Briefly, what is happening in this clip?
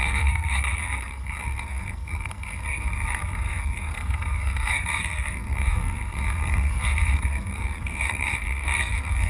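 Airflow rushing over a GoPro camera mounted on top of a model sailplane in flight.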